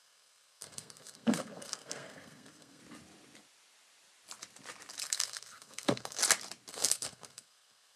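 A foil trading-card pack wrapper being crinkled and torn open by gloved hands, in two bouts of crackling, each with one sharp loud crackle.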